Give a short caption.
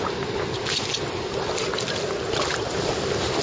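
Steady water and wind noise on the microphone, with scattered sharp splashes from a trout thrashing in shallow water.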